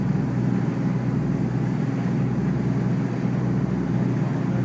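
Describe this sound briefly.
Steady drone of a ship's engine underway, a constant low hum with wind noise over it.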